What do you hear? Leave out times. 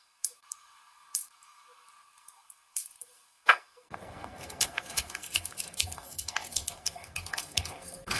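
Victorinox Swiss Army knife blades and tools being opened and closed by hand: rapid metallic clicks, snaps and rattles of the spring-loaded tools.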